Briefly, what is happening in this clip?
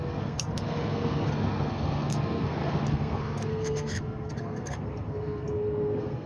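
Scattered light clicks and ticks of a spinning fishing reel being handled and cranked, over steady outdoor background noise with a faint hum.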